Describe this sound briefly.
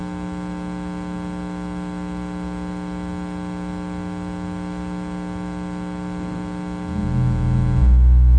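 Pipe organ holding a soft, steady chord.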